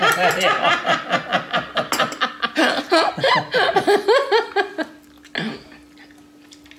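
A man laughing in a long run of quick bursts that dies away about five seconds in, with a short burst of voice just after.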